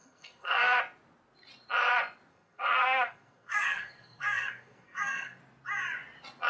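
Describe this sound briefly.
Crow cawing repeatedly while grappling with a falcon.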